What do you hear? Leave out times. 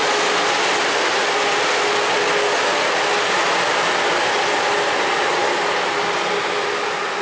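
Amtrak Acela Express power car accelerating away.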